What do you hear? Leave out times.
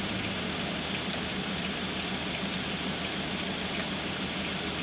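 A car engine idling steadily, a constant low hum heard inside the cabin.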